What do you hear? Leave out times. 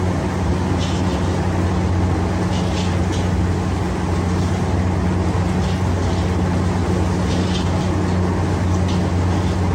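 Automatic fried rice machine running: a steady low hum under repeated short metallic scrapes as its motorised stirring arms drag against the steel wok.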